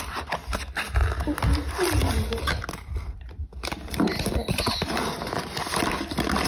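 A small cardboard Ty Mini Boos blind box being opened by hand: the card flaps pulled back and handled, crinkling and rustling with scattered small clicks and tears.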